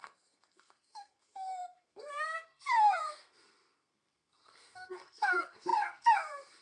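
Wet dog in a bathtub whining and yowling in protest at its bath: a few short high whimpers, then two long downward-sliding cries, then a quick run of about four more falling cries near the end.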